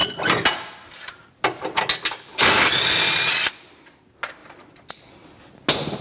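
Handheld power drill run once for about a second, unfastening ballast weights from under the rear of a drag-race chassis, with short metallic clanks and clicks of tools and parts before and after.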